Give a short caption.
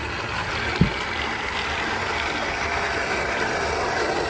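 Model paddle steamer's paddle wheels churning the water, a steady splashing hiss that grows louder as the boat comes close.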